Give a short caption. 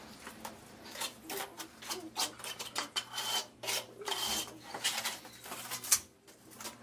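A tiler's trowel scraping and stirring tile mortar in a plastic bucket: irregular strokes of metal against the bucket's sides, with scrapes and light knocks.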